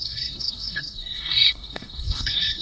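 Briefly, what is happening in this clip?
Night-time chorus of calling insects: a steady high-pitched whine over fast pulsing trills, with many short chirps repeated throughout.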